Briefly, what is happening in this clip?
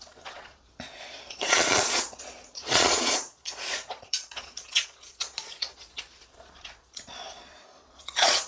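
A person slurping spicy instant ramen noodles and chewing them.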